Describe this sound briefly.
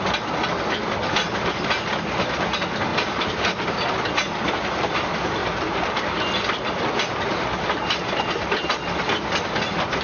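Small two-foot-gauge Fowler tank steam locomotive running under load on the climb, heard from its cab: a steady, loud clatter and rattle of wheels on the narrow-gauge track, full of quick sharp clicks.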